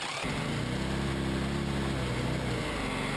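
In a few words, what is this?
small engine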